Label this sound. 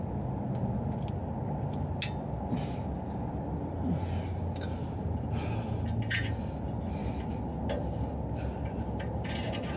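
oxygen sensor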